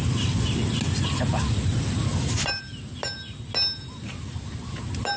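A hand blade chopping and scraping into hard, dry soil and clods, giving about four sharp knocks in the second half. Before them a steady low rumble runs and cuts off about two and a half seconds in.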